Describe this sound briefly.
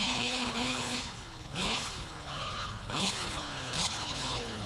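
Two large-scale RC trucks' Taylor big-bore two-stroke gas engines being driven hard, their revs rising and falling over and over with the two engine notes overlapping.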